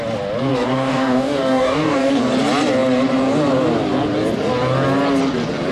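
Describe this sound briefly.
Several enduro motorcycle engines revving hard and unevenly as they are worked up a steep, loose gravel climb, their pitches overlapping and swinging up and down all the time.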